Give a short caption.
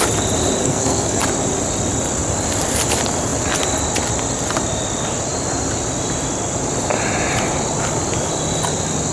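Steady high-pitched insect chorus of crickets or katydids trilling in the woods, with scattered footsteps and sharp knocks on a dirt trail.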